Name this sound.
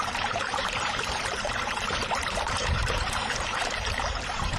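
water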